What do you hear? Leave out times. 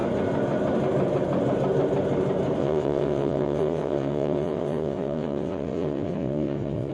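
Petter-type single-cylinder diesel engine driving a flour mill's belts and pulleys, running steadily.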